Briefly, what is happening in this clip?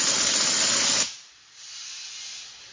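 High-pressure waterjet stream cutting into a spinning wooden blank.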